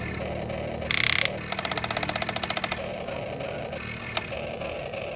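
Electric motors of a Huina remote-control toy excavator whirring as its arm and bucket work into dirt. A short scrape comes a little after a second in, then about a second of rapid, even clicking, and a single click near the end.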